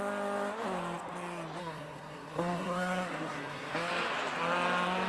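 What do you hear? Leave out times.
Rally car engine running at high revs.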